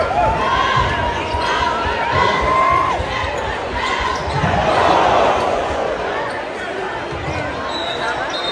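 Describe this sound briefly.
A basketball being dribbled on a hardwood gym floor.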